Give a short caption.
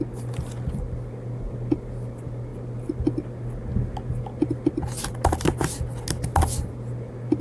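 Typing on a computer keyboard in short bursts of keystrokes with pauses between, over a steady low hum.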